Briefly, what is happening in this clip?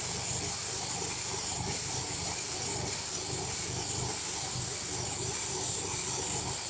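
Combine harvester and tracked round baler running together in the field, a steady engine hum with a high hiss over it.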